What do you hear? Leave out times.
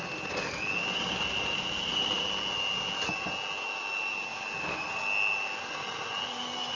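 Electric hand mixer running steadily, its beaters churning thick thawed milk cream (malai) in an aluminium pot.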